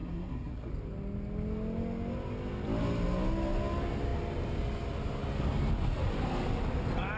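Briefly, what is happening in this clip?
A BMW M6's naturally aspirated V10 under hard acceleration, heard from inside the cabin.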